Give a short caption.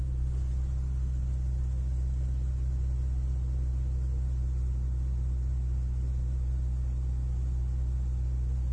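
Bus engine and road noise heard from inside the cabin: a steady, loud, low drone as the bus cruises along.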